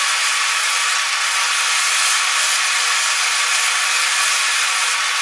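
Drill press spinning an abrasive wheel against a Raffir stabilized poplar knife handle, sanding it down: a steady, even hiss of the machine and the abrasive on the handle.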